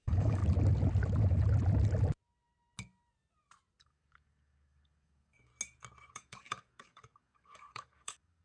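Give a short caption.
A quick run of separate short sounds: clinks and knocks of dishes and glassware.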